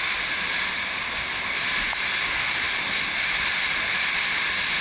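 Jet ski running across open water: a steady rush of engine, water and wind noise on the microphone.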